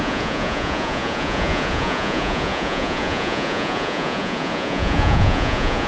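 Waterfall pouring steadily, a dense rushing of water, with a deeper rumble coming in about five seconds in.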